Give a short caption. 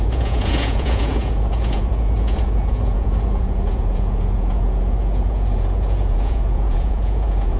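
Alexander Dennis Enviro500 double-decker bus in motion, heard from inside.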